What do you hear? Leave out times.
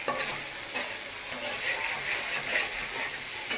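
Spiced meat frying in oil in a black karai, sizzling steadily, while a metal spatula stirs it with irregular scrapes and knocks against the pan.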